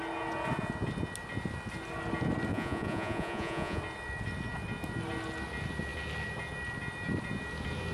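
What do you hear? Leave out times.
Locomotive horn on CP GP20C-ECO 2249 sounding for a level crossing in several chord blasts, the first two long and the later ones short. A steady high warning tone from the activated crossing signal runs underneath.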